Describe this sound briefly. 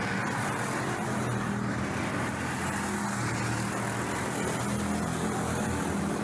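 A field of Bomber-class stock cars racing around an oval, their engines running hard in a loud, steady din.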